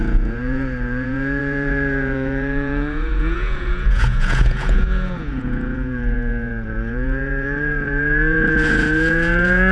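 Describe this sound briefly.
Snowmobile engine running under throttle, its pitch falling and climbing as the rider works the throttle.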